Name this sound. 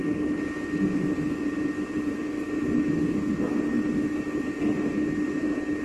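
slitting machine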